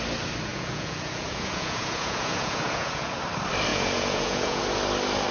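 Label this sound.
vehicle engine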